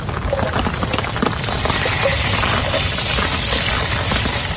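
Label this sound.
frying fat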